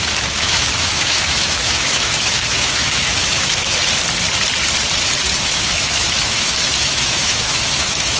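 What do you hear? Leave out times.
Ground-level plaza fountain jets spouting and splashing onto wet paving stones.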